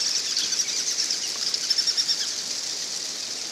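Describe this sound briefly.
Huge numbers of swiftlets and bats flying in the cave make a dense, unbroken, high-pitched chorus of clicks and calls.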